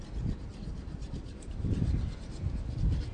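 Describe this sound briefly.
Rubbing and scraping at a boat's deck-hatch frame as old sealant and glue are worked loose, over a low, uneven rumble of wind on the microphone.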